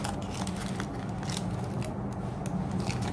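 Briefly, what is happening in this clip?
Crinkling and crackling of Pokémon TCG foil booster-pack wrappers being handled and slit open with a pen-style blade, full of small crackles and clicks. A steady low hum runs underneath.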